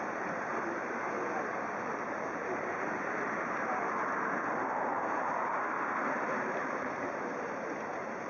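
Steady murmur of a large crowd talking, swelling for a second or two about five seconds in.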